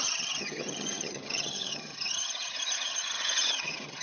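Arrma Granite Mega RC monster truck's stock brushed electric motor and gears whining on its NiMH pack, the pitch rising and falling several times as the throttle is worked and dropping away near the end.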